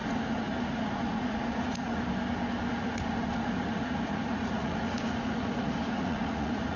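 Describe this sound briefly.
A steady low hum with room noise.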